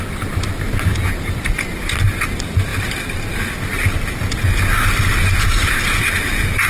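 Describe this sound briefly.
Fischer skis sliding and scraping over snow, the hiss swelling and easing, over a low wind rumble on a helmet-mounted camera.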